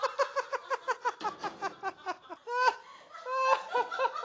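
A woman laughing hard: a long run of rapid, high-pitched 'ha-ha-ha' pulses, about five or six a second, broken about two and a half seconds in by a brief rising squeal before the laughing goes on.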